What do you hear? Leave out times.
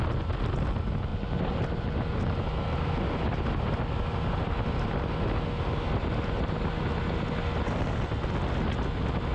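Wind buffeting the microphone of a Yamaha NMax scooter riding at speed, over the steady drone of the scooter's engine and drive.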